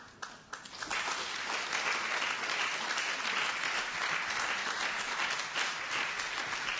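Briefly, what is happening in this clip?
Audience applauding.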